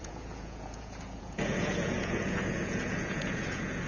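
Vehicle engine idling, heard as a steady low rumble. About one and a half seconds in, the sound jumps suddenly louder and fuller, as of an idling engine much closer by.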